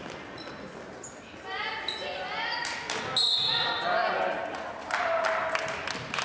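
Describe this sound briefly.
Live basketball game sounds in an echoing gym: a basketball bouncing on the hardwood court amid sharp knocks and short squeaks of play, with people shouting and calling out throughout.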